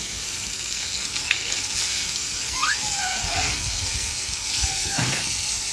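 Japanese macaques giving a few short coo calls that slide up and down in pitch, one about halfway through and another near the end, over a steady high hiss.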